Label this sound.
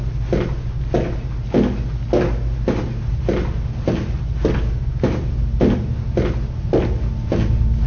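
footsteps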